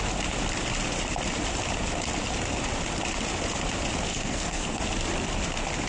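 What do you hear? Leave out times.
Water from a small garden cascade splashing and rushing over boulders into a pond, a steady noise.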